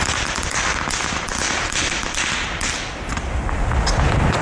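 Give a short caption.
A chain of small crackling ground fireworks going off.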